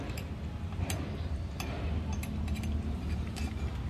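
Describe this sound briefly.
Cats eating minced raw salmon from stainless steel bowls.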